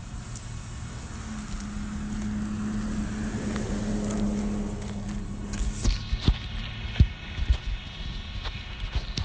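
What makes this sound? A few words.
vehicle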